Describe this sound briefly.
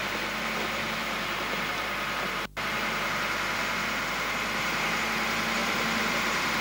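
Engine of a crane-type balloon launch vehicle running steadily as it manoeuvres holding the gondola.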